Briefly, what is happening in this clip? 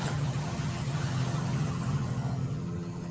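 Off-road 4x4's engine revving hard as it fords deep water, with water rushing and splashing against the vehicle.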